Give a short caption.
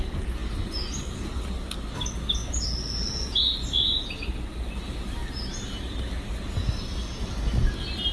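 Birds chirping.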